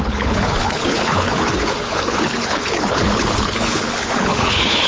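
Kayak paddle strokes splashing and creek water rushing over a shallow riffle around the hull. A high steady buzz comes in near the end.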